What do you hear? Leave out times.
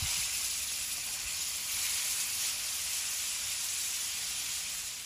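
Kingfish fillets frying skin-side down in olive oil in a stainless steel pan, sizzling steadily with a few faint clicks.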